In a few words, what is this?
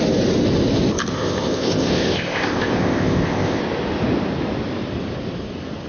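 ocean surf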